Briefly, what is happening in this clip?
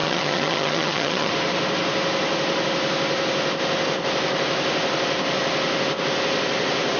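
Mark VII Aquajet GT-98 touchless car wash spraying high-pressure water over a pickup: a steady hiss of spray with a faint steady hum underneath.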